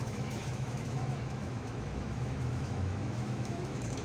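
Cabin noise inside an MTR M-train carriage: a steady low hum and rumble, with a short click near the end.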